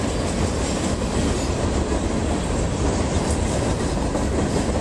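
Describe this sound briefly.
BNSF freight train's cars (boxcars, gondolas, tank and hopper cars) rolling past on the near track: a steady rumble with the clatter of wheels over the rail.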